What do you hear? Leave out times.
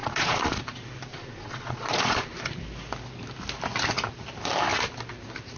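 Plastic nine-pocket card sleeve pages in a binder being turned by hand: four faint, short crinkling rustles.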